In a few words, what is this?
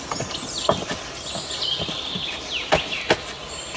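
stones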